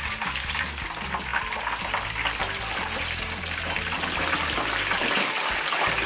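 Breaded chicken, put into the hot oil straight from the freezer, deep-frying in a pan: a dense, crackling sizzle of bubbling oil that grows a little louder.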